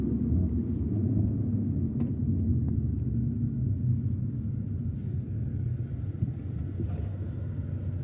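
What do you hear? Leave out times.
Car engine running while driving.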